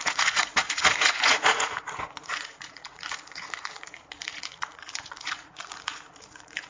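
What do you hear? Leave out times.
Small plastic parts and plastic packaging being handled, with irregular bursts of crinkling and clicking, several of them louder than the rest.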